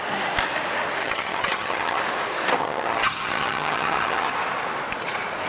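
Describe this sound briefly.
Ice hockey skates scraping and carving on rink ice, a steady hiss, broken by many sharp clacks of sticks hitting pucks and pucks striking goalie pads.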